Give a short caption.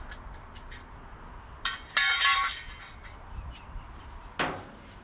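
Scattered metal knocks and clanks from hands and tools working inside a bare steel car body shell.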